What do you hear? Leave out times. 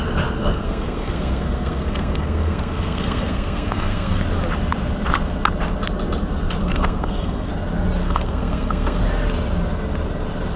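Heuliez GX 137 Euro 6 city bus running along its route: a steady low diesel drone with scattered rattles and clicks.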